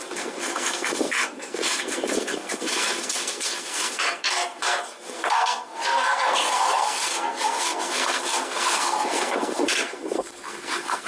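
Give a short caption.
A wooden screed board and metal hand tools scraping, knocking and clinking irregularly on wet cement mortar as a floor is levelled.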